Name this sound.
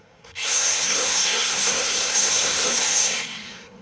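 power drill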